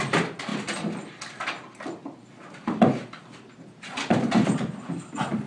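A dog panting hard in short noisy bursts, with a quieter stretch in the middle and one sharp knock about three seconds in.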